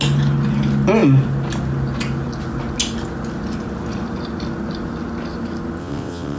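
Close-miked chewing of seafood with the mouth closed, with scattered small wet clicks and smacks. About a second in comes a brief hummed "mm" that falls in pitch. A steady low hum runs underneath.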